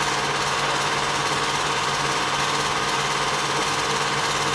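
Super-8 film projector running with a steady mechanical whir.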